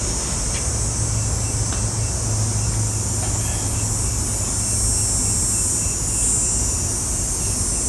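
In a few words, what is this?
insects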